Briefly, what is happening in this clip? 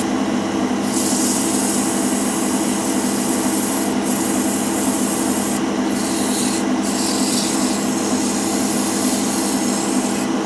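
Hand-held sandpaper rubbing a small maple turning on a wood lathe that runs at full speed, not slowed for sanding.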